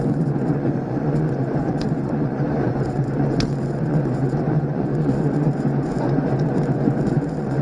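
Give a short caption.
Steady rumble of wind and road noise on a camera riding with a pack of road-racing bicycles, with scattered small clicks and rattles.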